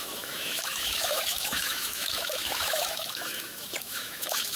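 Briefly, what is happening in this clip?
Water trickling and sloshing in an ice hole as wet mud is scooped and sifted by hand for bloodworm larvae, with small irregular splashes and clicks.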